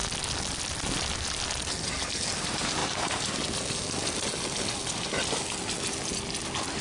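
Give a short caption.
Food sizzling and bubbling in a frying pan over a wood fire.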